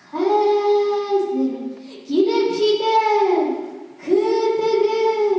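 A young girl's voice singing unaccompanied: three long, drawn-out phrases with held notes, each sliding off at the end, after a short pause at the start.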